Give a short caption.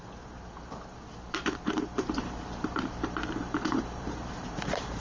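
Steady low hum of aquarium pump equipment. A couple of single sharp clicks come first.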